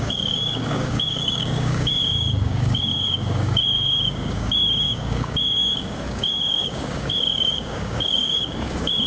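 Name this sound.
whistle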